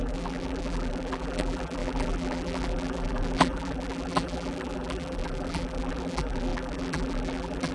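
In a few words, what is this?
ticking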